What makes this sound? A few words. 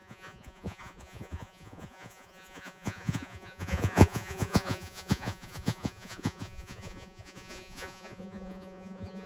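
horse hooves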